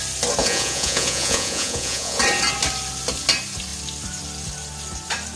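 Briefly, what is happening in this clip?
Sliced onions sizzling as they fry in hot oil in a metal pot, with a ladle scraping and clacking against the pot as they are stirred.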